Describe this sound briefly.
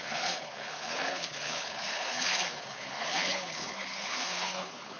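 Model aircraft engine and propeller of a large RC Extra aerobatic plane (GP 123 engine).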